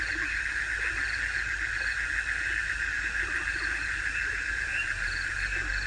南投縣, 埔里鎮桃米巷 - Flow and Frog sounds
Flow and Frog sounds
Puli Township, 桃米巷16號, 17 May 2016, 20:50